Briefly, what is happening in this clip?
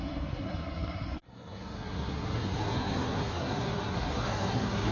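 Heavy storm surf breaking and washing ashore, a dense continuous wash of water noise mixed with wind.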